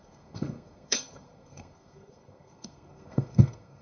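A few scattered knocks and thumps, with a pair close together about three and a half seconds in.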